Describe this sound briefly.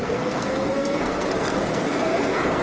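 R32 subway train accelerating.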